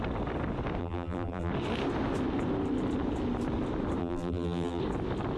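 Loud exhaust of a HEMI V8 Dodge Charger cruising in traffic, a steady low rumble with road and wind noise; a deeper drone swells in about halfway through, then fades.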